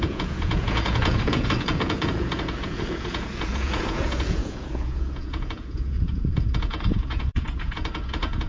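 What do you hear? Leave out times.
Poma double chairlift running: a rapid, irregular clatter of clicks over a steady low rumble.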